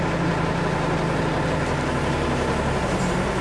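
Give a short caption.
Heavy diesel engines running steadily: a wheel loader working close by, carrying a bucket of sand, heard over the truck's own idling engine.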